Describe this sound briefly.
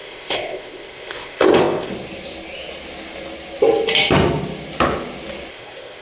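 Hand-held shower head spraying steadily into a stainless steel tub, with five or so sudden splashes and knocks as a baby monkey's hand hits the spray and the metal.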